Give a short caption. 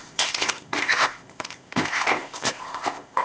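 Hands unwrapping and opening a 2022-23 Skybox Metal Universe hockey card box: irregular crinkling and tearing of wrapping.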